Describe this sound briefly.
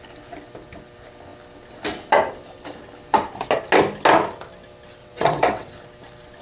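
Scattered clicks, knocks and light clatter of hard plastic and metal parts handled and pushed into place as a motorcycle's igniter unit is fitted by hand around the battery cage, in short clusters with pauses between.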